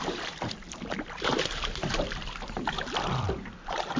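A hooked bass thrashing and splashing at the surface beside a boat as it is scooped into a landing net: irregular splashes and sloshing water.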